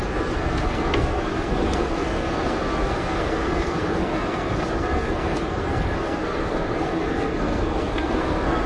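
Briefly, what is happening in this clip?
Riding noise of a mountain bike in motion: wind buffeting the microphone and the tyres rolling over the path in a steady low rumble, with scattered small clicks and rattles from the bike.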